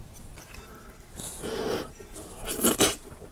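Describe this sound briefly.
A person eating spicy instant noodles with chopsticks: soft stirring and mouth sounds.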